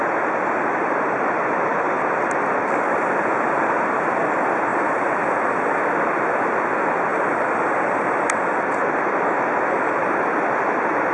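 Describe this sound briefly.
Steady rush of the Ginga and Ryusei twin waterfalls heard from across the gorge: an even, unbroken hiss of falling water that neither swells nor fades.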